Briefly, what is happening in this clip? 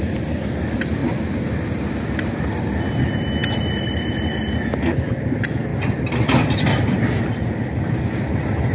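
Freight cars of a slow train rolling past.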